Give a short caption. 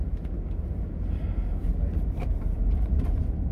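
Steady low rumble of engine and road noise heard from inside the cab of a moving vehicle, with a few faint light knocks.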